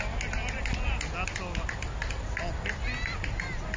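Scattered, irregular hand claps from a few people, applauding a six just hit. High calls or shouts sound near the start and again about three seconds in.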